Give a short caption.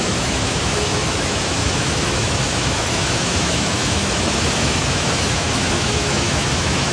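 Yoro Falls pouring steadily: an even, unbroken rush of falling water.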